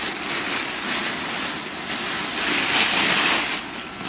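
A hissing noise, mostly high in pitch, that swells to its loudest about three seconds in and dies away near the end.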